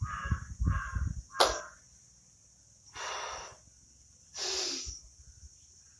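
A crow cawing twice in quick succession, then a sharp click, followed by two short breathy hisses about a second and a half apart.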